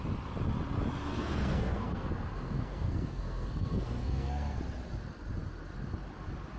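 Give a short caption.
Road traffic on a bridge.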